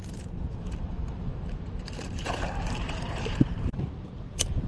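Low rumble of wind on the microphone, with crunching and scraping on loose shale rock in the middle as the angler moves and handles his gear, a dull knock, and one sharp click near the end.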